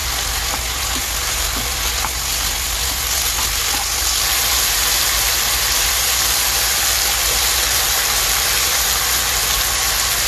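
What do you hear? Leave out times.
Pork pieces and green onions sizzling steadily as they stir-fry in a hot frying pan, stirred now and then with a spatula.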